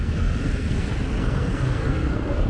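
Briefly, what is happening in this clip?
Street traffic: vehicle engines running close by, with a steady low rumble.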